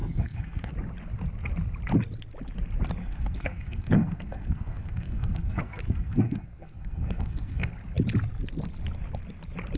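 Canoe paddle strokes in lake water, a splash about every two seconds, over steady wind buffeting the microphone.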